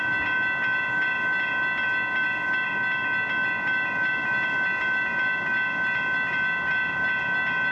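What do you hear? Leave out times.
Railroad crossing warning bell ringing continuously, a fast, even clanging ring that holds the same pitch throughout.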